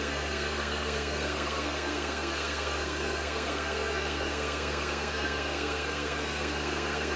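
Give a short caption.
Electric pressure washer running, its pump motor humming steadily under the hiss of a water jet from a homemade garden-hose lance with a 1 mm nozzle hole.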